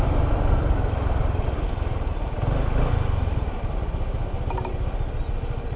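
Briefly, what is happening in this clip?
Motorcycle engine running with wind on the microphone.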